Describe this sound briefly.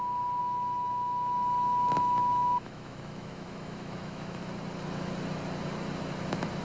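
Steady 1 kHz television test-pattern tone, the kind that accompanies colour bars.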